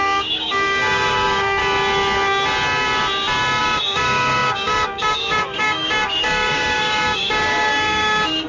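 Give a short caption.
Many car horns honking at once from a line of cars, several horns of different pitch held in long overlapping blasts.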